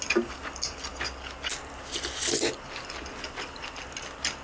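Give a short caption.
Close-miked eating: a person chewing mouthfuls of rice and stew, with scattered sharp clicks and knocks of a wooden spoon against a bowl.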